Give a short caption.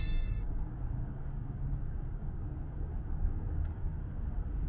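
Steady low rumble of road and engine noise heard inside a moving car's cabin.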